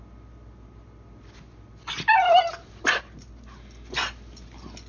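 Puggle-terrier mix puppy barking back: a few barks starting about two seconds in, the first and loudest a yelp that falls in pitch.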